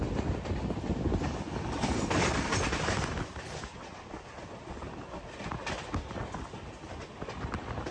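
Passenger train in motion, its coach wheels clattering over rail joints and points along with the rumble of the running train. It is louder for the first three seconds or so, then drops to a quieter run.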